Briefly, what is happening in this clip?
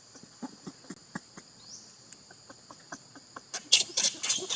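Dry leaves and gravel rustling and ticking under a baby long-tailed macaque as it crawls and scampers over the forest floor.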